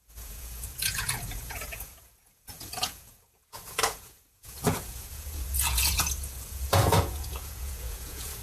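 Cranberry juice poured into a shot glass in a short splashing pour, followed by a couple of light glass knocks. Then a second, longer pour of liquid with two sharp glass clinks in quick succession partway through, the loudest sounds.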